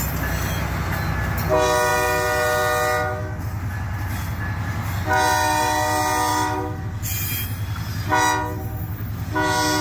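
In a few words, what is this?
freight train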